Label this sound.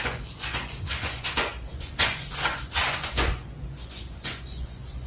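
dough pressing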